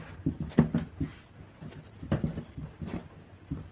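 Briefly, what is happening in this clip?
Dough being kneaded by hand on a floured worktop.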